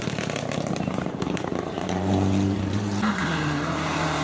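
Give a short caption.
Mitsubishi Lancer Evolution X rally car's turbocharged four-cylinder engine revving hard and changing gear.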